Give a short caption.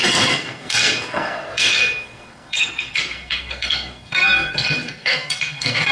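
A flat steel bar clinking and clanking against the rusty steel frame of an old bear trap as it is handled and fitted into place.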